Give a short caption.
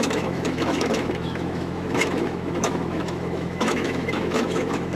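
A 15-inch gauge miniature train heard from on board its carriages as it runs along the track: a steady rattle of wheels and carriages, with a constant low hum underneath.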